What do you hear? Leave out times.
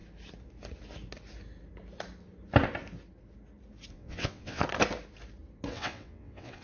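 A deck of tarot cards handled by hand: shuffled, with cards drawn off and laid down on a table, making irregular sharp snaps and flicks of card against card, some in quick runs.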